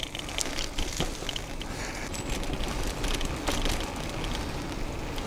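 Bicycle tyres rolling over a gravel track, with a steady rumble and a scatter of small crackling clicks from the grit.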